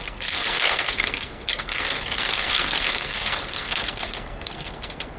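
Paper wrapper of a sterile 4x4 gauze pad being peeled open by hand, crinkling with irregular crackles that are busiest in the first few seconds and thin out near the end.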